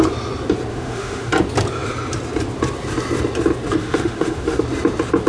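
Light, irregular clicks and taps of hands handling the opened plastic cabinet and chassis of a small colour CRT TV, coming more often in the second half, over a low steady hum.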